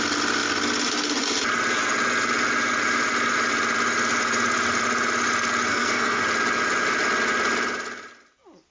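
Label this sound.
milling machine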